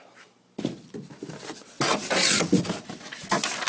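Cardboard packaging and paper being pulled out of a shipping box, rustling and scraping after a brief pause, loudest about two seconds in.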